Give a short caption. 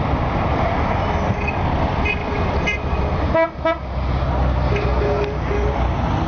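A line of classic cars driving past one after another: engines running and tyres on the road.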